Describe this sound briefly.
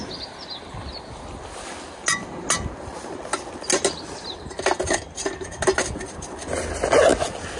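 Metal camp cookware clinking and knocking: an aluminium Sierra cup and small stove being handled, a string of separate sharp clinks, some ringing briefly.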